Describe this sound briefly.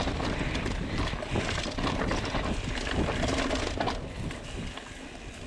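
Mountain bike ridden over a rocky trail, heard from a handlebar-mounted camera: a steady clatter and rattle of tyres and frame knocking over rocks.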